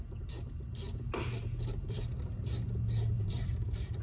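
Hand ratchet wrench clicking in short strokes, about three clicks a second, with one sharper click about a second in, as a stuck fitting is worked on. A steady low hum underneath.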